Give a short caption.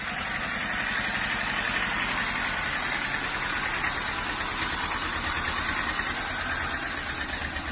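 Small pickup truck's engine idling steadily close by, a low even throb.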